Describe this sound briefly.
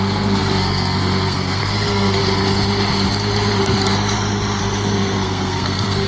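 Kubota MU4501 45 hp tractor's diesel engine running steadily while puddling a flooded paddy field.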